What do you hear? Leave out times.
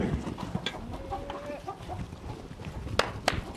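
Goat kids bleating.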